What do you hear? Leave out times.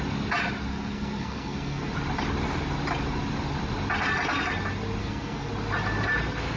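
Compact wheel loader's diesel engine running steadily, its note shifting as it works. Several metal clanks and rattling scrapes from the loader's bucket gear against the ground stand out.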